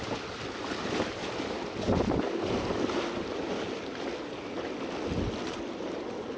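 Wind and water ambience: a steady hiss with wind gusting on the microphone about two seconds in and again about five and a half seconds in.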